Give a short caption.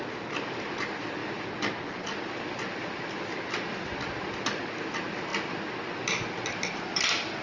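Scissors snipping through folded paper: a series of short, irregular sharp clicks over a steady hiss.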